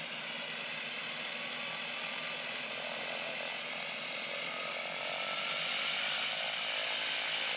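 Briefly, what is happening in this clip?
de Havilland Canada DHC-6 Twin Otter's twin PT6A turboprop engines running close by, a steady propeller drone under a high turbine whine.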